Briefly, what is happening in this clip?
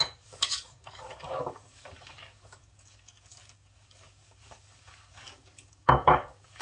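A spoon clinking and knocking against a mixing bowl as flour is mixed with the yeast mixture for pizza dough.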